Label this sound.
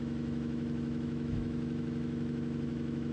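car engine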